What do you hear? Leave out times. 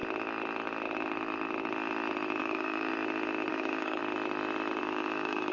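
Irvine 25 two-stroke glow engine with a 9x6 propeller running on a test stand: at full throttle near 13,400 rpm.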